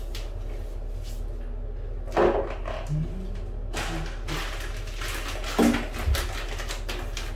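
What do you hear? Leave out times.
Rotten wooden door-frame molding being worked by hand: irregular scraping and rubbing of wood, broken by several sharp knocks and cracks spread through the stretch.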